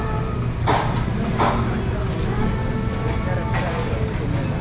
Zhongli Station, Taoyuan County - Station hall
in the Station hall, Zoom H4n+ Soundman OKM II